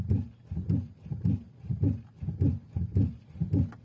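Brake pedal of a VW Golf Mk5 pumped over and over at a steady beat of a little under two presses a second, each press giving a short low groan that falls in pitch. This is the pedal-pumping step of the ABS hydraulic unit air-bleed routine.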